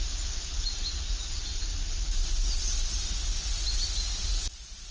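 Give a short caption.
Outdoor woodland ambience: a steady hiss with a low rumble underneath and scattered high chirps.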